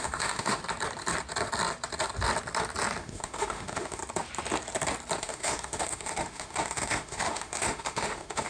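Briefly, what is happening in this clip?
A cat clawing at a scratching board.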